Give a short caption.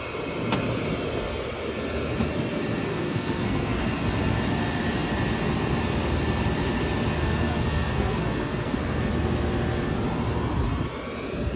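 Trane IntelliPak rooftop HVAC unit running in service test mode, its compressors and condenser fans just started.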